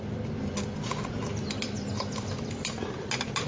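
A metal spoon crushing aspirin tablets in a bowl: scattered sharp clicks and light scraping, with a quick run of clicks near the end.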